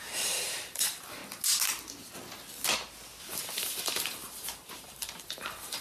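Clear plastic shrink-wrap being torn open and peeled off a smartphone box, crinkling, with two sharp snaps of the tearing film about a second and a half and one and a half seconds in, then more crackling as the film is pulled away.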